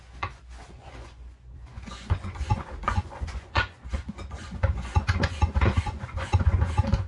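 Irregular knocks, clicks and rubbing of hands working on a steel Daytona 4-ton floor jack, sparse at first and busier from about one and a half seconds in, cutting off suddenly near the end.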